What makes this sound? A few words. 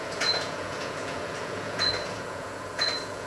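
appliance beeper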